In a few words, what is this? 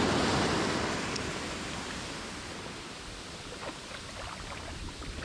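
ocean surf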